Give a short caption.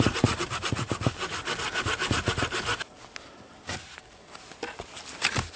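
Hand saw cutting through wood in two spells of rapid back-and-forth strokes.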